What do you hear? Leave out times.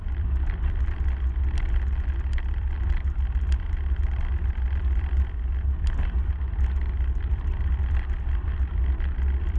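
Steady rumble of wind buffeting the microphone, over the hiss and crunch of bicycle tyres rolling fast on a gravel track, with frequent small clicks and rattles from the bike and stones.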